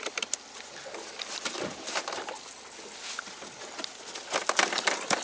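Irregular clicks and knocks of handling aboard a small fishing boat, with a cluster of louder knocks near the end.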